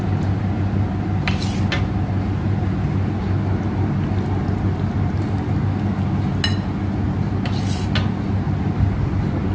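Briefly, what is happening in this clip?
Kitchenware clinking a few times over a steady low hum.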